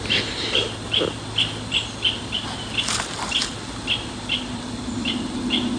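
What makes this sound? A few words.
animal chirp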